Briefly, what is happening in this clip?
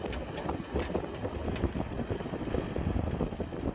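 Heavy diesel engine of an excavator running as it digs.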